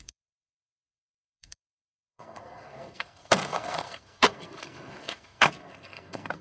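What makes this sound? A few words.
keyboard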